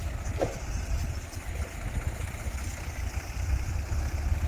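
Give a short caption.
Diesel engines of a Sonalika tractor and a JCB backhoe loader running steadily with a deep rumble.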